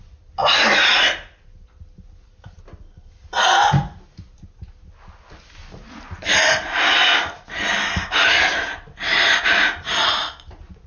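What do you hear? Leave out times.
A woman gasping and breathing hard in distress, in uneven bursts with quiet pauses between them.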